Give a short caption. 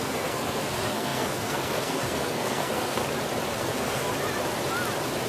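Shallow mountain river rushing steadily over boulders in white-water rapids, water churning and pouring around the rocks.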